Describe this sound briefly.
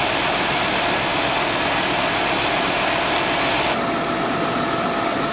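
Fire trucks' engines running steadily at a fire scene.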